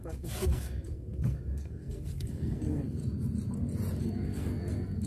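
A single sharp knock a little under half a second in, then a low steady rumble with faint voices underneath.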